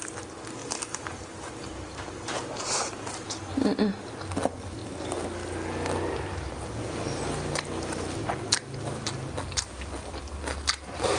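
Close-up biting and chewing of a bánh xèo crepe rolled in mustard-green leaves, with many short sharp crackles throughout. A louder mouth sound comes about three and a half seconds in.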